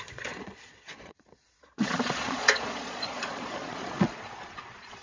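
Water poured from a metal well bucket into another bucket: a splashing rush starts suddenly about one and a half seconds in and runs for about three seconds before tailing off, with a couple of sharp knocks during the pour. Quieter handling noises come before it.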